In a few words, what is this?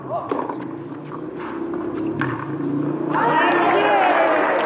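tennis rally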